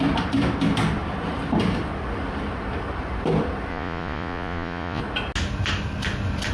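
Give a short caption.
A kitchen knife slicing red onion and ginger on a plastic cutting board.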